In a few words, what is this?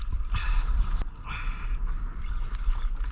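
fishing reel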